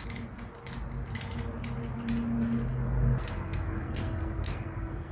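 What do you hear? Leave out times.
Small socket ratchet clicking as it loosens 8 mm tappet-cover bolts on a motorcycle engine: irregular runs of sharp, light clicks.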